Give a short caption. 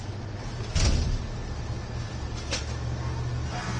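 Steady low rumble of a motor vehicle engine.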